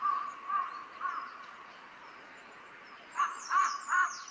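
A crow cawing faintly in two runs of short calls, about two a second, with a pause of about two seconds between the runs. During the second run, small birds give high, falling chirps.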